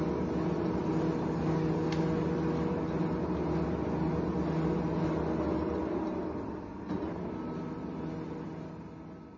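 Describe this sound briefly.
Two-roll rubber mixing mill running, its motor and gear drive making a steady hum with several held tones as silicone rubber is worked between the steel rollers.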